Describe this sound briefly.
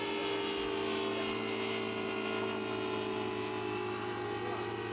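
Two O.S. FR7-420 seven-cylinder radial engines on large radio-control scale model planes flying together, running steadily.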